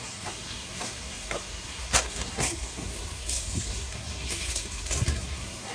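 Footsteps on concrete, a short tap roughly every half second, over a steady low rumble.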